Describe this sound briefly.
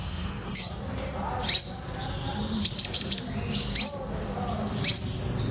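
Purple sunbird calling.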